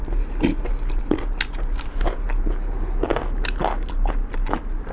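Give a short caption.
Close-miked mouth sounds of a person eating boiled pork ribs: chewing and biting on the meat.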